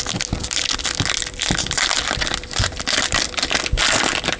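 Foil wrapper of a basketball trading-card pack being torn open and crinkled by hand: irregular crackling and rustling, loudest about two seconds in and again around four seconds.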